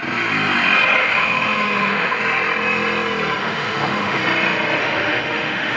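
Handheld electric power saw cutting through a concrete S roof tile. It starts just after the opening and runs loud and continuous, its pitch wavering as the blade bites into the tile.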